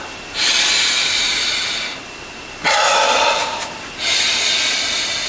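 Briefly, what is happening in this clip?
A man's deep, audible breaths in and out, slow and controlled while he holds a shoulder stretch. There are five breath sounds.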